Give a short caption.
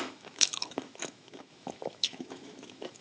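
A person biting and chewing crunchy pieces of chalk coated in wet grey clay: irregular sharp crunches.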